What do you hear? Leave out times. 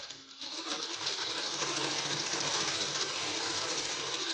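Sewing machine stitching a seam at a fast, steady pace.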